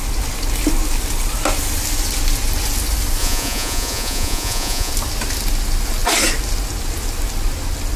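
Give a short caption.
Pea and potato curry sizzling softly in a kadhai while a metal ladle stirs it. A few sharp clinks of the ladle against the pan stand out.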